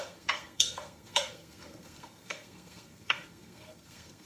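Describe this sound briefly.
A wooden spoon stirring in a blue enamelled pot on the stove, knocking and clinking against its sides in about a dozen short, scattered strokes.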